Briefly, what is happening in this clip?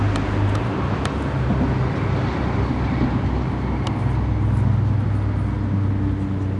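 Road traffic noise: a steady rumble of vehicle engines on the road, with a few sharp clicks now and then.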